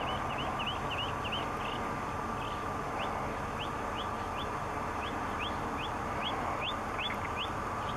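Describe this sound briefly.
Airbus A350-900's Rolls-Royce Trent XWB jet engines running at taxi power, a steady whine over a hiss.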